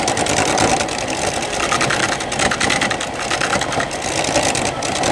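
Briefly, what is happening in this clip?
Turning tool cutting a spinning teak-root blank on a wood lathe: a loud, rough, rapid chattering scrape over the running lathe.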